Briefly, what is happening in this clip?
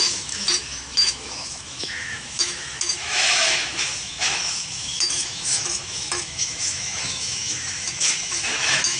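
A cloth wiped and rubbed across a hot black-iron paper-roast dosa tawa on a gas stove, with scattered clicks and knocks of the metal over a steady faint hiss.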